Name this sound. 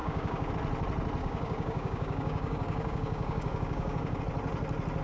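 boat engine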